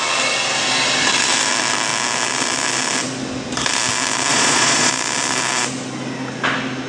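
Arc welding on galvanized steel studs: two welding runs, the first stopping a little past two and a half seconds in and the second starting about half a second later and stopping about five and a half seconds in. A steady low electrical hum runs underneath.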